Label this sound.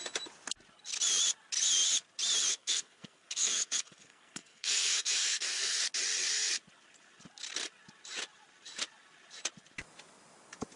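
cordless drill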